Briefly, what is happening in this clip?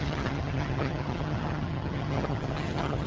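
Wind buffeting the microphone as a loud, steady rush, with water splashing over a low engine hum.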